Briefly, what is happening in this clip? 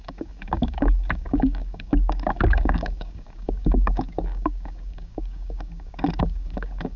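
Water movement heard through a submerged camera: a steady low rumble with irregular clicks and knocks throughout.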